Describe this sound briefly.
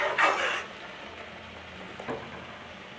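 A metal spatula scraping and stirring a thick onion-tomato masala sizzling in oil in a metal kadai, in repeated strokes.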